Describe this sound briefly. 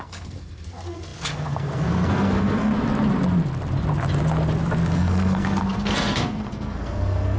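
Toyota Tundra pickup under way towing a loaded car trailer.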